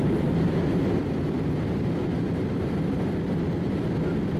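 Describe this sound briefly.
Steady low rumble and rush of air inside a Boeing 787 Dreamliner's cabin at cruise, the engines and airflow giving an even, unbroken noise.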